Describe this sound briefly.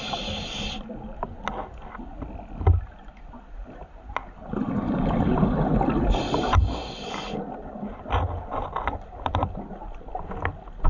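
Scuba diver breathing underwater through a regulator.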